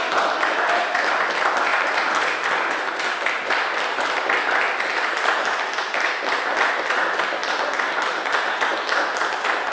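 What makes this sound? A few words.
audience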